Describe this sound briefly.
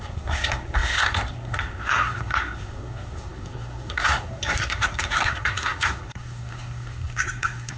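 Light, irregular clicks and clatters of the plastic parts of a Nina Ottosson Rainy Day cat food puzzle as a cat noses and paws at them, coming in short clusters with pauses between, over a faint steady hum.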